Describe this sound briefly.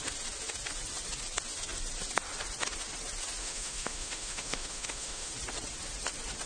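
A steady crackling hiss dotted with scattered sharp clicks.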